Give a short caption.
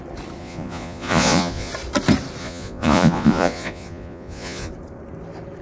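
Irregular scrapes and knocks of manual building work, tools and building materials being handled, in a few clusters with quieter stretches between.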